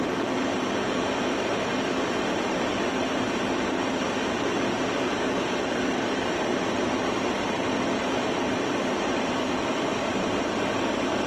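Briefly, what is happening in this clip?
Gas blowtorch flame burning steadily, a constant rushing noise that does not change, as it heats a copper pipe joint for brazing.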